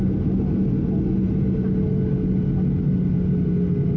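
Cabin noise of a Boeing 737-800 taxiing, with its CFM56-7B turbofans at idle: a steady low drone with a few steady whining tones above it.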